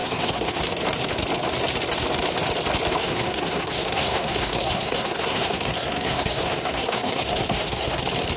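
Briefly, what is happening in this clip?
Hail and heavy rain pelting a car's roof and windows, heard from inside the cabin: a dense, steady clatter of countless small impacts.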